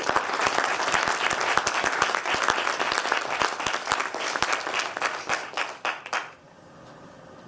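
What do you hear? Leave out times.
Audience applauding.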